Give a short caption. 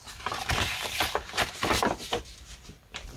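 Cross-stitch kit packaging being handled.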